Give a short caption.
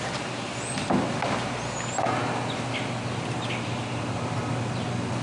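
Scattered light knocks and taps, about half a dozen.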